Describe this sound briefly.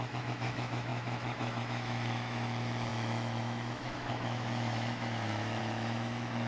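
Turbocharged Mercedes OM352 six-cylinder diesel in a pulling tractor, running hard at steady high revs with a high turbo whistle that slowly rises.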